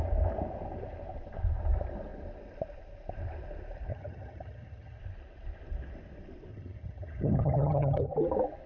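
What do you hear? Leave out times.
Muffled underwater sound in a swimming pool, heard through a submerged camera: a steady hum with low bubbling rumble.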